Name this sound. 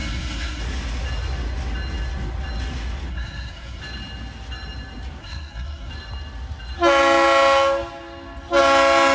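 locomotive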